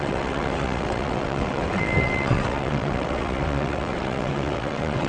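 Car-park pay machine beeping twice, a half-second high beep about two seconds in and a shorter one near the end, as a ticket is fed in and its buttons are pressed. Under it runs the steady low hum of the car's engine idling.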